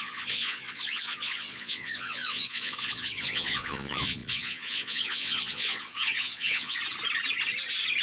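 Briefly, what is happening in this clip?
A flock of budgerigars chattering continuously, many overlapping chirps and warbles at once.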